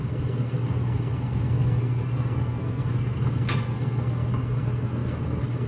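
Steady low hum of a running frozen food display case, its fan motors running, with one sharp click about three and a half seconds in.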